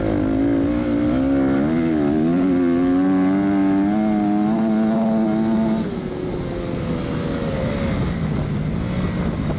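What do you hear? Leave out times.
Dirt bike engine revving up and falling back over and over as the bike accelerates along the track, heard from a helmet-mounted camera.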